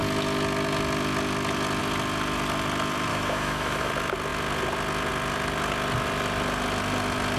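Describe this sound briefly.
Nescafé Dolce Gusto Jovia capsule coffee machine's pump running steadily, a loud, even buzzing hum as it pushes hot water through a capsule and brews into a glass.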